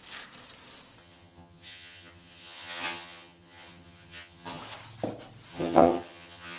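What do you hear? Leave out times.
Hand unpacking: plastic wrap rustling and polystyrene foam and cardboard packing rubbing and scraping as a boxed unit is slid out and its foam end cap pulled off.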